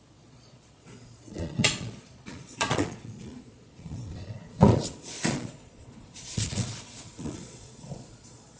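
A handful of scattered knocks and rustles from handling cable and wire nuts at a plastic electrical box, the loudest knock about halfway through.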